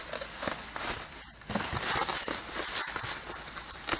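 Cardboard box and plastic-wrapped foam packing cushions being handled: an irregular crinkling and rustling with many small crackles and clicks.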